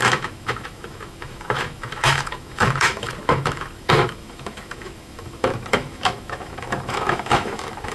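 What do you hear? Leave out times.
Thin clear plastic packaging trays being handled and pulled apart: irregular crinkling, clicking and tapping of the plastic.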